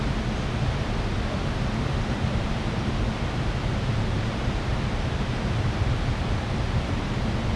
burg/wupper: waldweg - the city, the country & me: forest track
weir of sewage treatment plant, airplane passing
the city, the country & me: april 26, 2013
Solingen, Germany